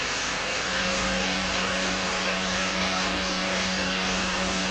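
2006 Nissan Navara D22's 3.0-litre four-cylinder turbo diesel idling steadily with the truck stationary, heard from inside the cab. A steady hum joins about a second in and holds.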